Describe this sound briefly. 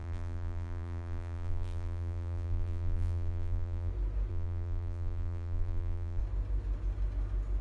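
Low, steady rumble with a fast, regular throb: a container ship's engine and hull vibration heard on the bridge.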